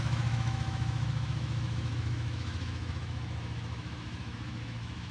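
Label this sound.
train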